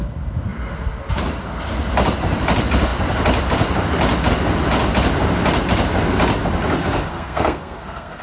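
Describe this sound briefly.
Kintetsu limited express, a 22600 series Ace coupled to a 22000 series ACE, running through the station without stopping. A rumble builds.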